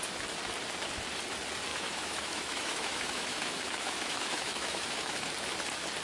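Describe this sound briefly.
Steady rain falling.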